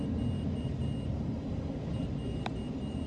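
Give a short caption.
Double-stack intermodal freight train rolling past at a grade crossing: a steady low rumble of wheels on rail.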